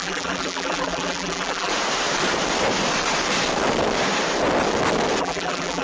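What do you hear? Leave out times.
Typhoon wind and driving rain, with wind battering the microphone.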